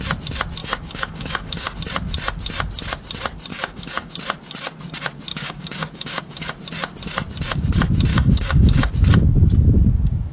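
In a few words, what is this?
hand pump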